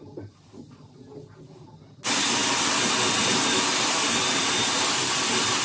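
Dyson Airwrap hot-air styler with its curling barrel attached, switching on about one and a half seconds in and then blowing a loud, steady rush of air. Before it there is only faint rustling of hands handling hair.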